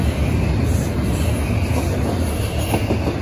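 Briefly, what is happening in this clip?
Double-stack intermodal freight cars of a Norfolk Southern train rolling past, their steel wheels running on the rails in a steady, loud, low noise.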